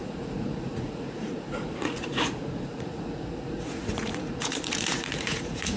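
Wrapper of a baseball card pack crinkling and tearing as it is pulled open. It starts about two-thirds of the way in, after a few faint handling clicks, and gets denser toward the end.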